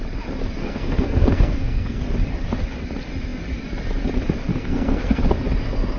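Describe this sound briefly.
Mountain bike rolling down a dirt forest singletrack: a steady rumble of knobby tyres on dirt and leaves, with the bike rattling and scattered clicks and knocks over roots and rocks.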